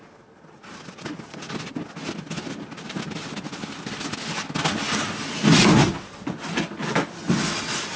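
Close-fitting lid of a large cardboard box being worked up and off its base, cardboard rubbing and scraping against cardboard, the noise growing louder as the lid rises. There is a louder burst about five and a half seconds in and another near the end.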